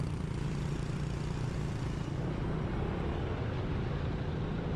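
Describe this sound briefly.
Motor scooter riding along a road: its engine running under steady wind rumble on the rider-mounted camera's microphone, with road and traffic noise.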